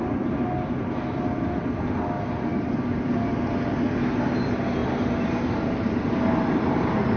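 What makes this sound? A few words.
car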